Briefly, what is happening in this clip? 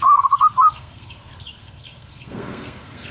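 Female zebra dove calling for a male.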